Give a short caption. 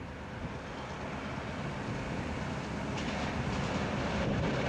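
Freight train of covered wagons and tank wagons rolling past at close range, wheels clattering over the rail joints.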